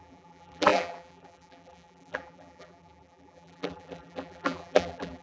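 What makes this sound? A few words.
pizza dough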